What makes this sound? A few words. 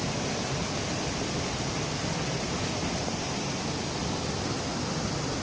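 rainstorm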